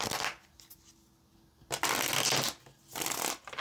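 A deck of tarot cards being shuffled by hand, in four short bursts of riffling card noise with pauses between. The longest and loudest burst comes about two seconds in.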